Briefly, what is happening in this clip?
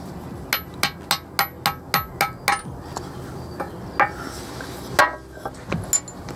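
Hammer striking a small metal punch to drive the shaft out of an angle grinder's driven bevel gear. There is a single blow.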